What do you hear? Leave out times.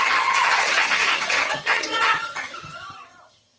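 Audience clapping and cheering, many voices calling out over the claps.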